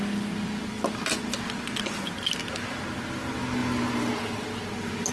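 A few sharp clicks and taps as a small plastic reel of solder wire is handled and unwound, the loudest about a second in and near the end, over a steady low hum.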